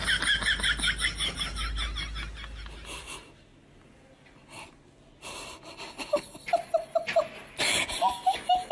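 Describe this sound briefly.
People laughing.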